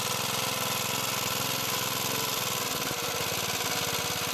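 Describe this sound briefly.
Freshly serviced Hayter Hayterette lawn mower's Briggs & Stratton 3.5 HP Classic single-cylinder petrol engine running steadily.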